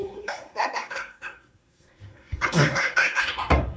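Children laughing in two bouts, with a brief lull about two seconds in.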